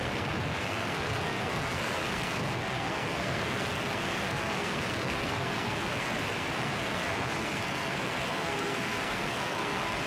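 Loud, steady rushing noise of water and wind past a boat running alongside a large ship, with a few faint sustained tones through it.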